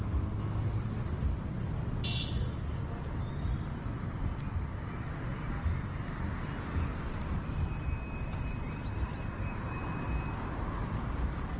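Street noise: a steady rumble of road traffic and motorcycles with a heavy low rumble, and a short hiss about one and a half seconds in.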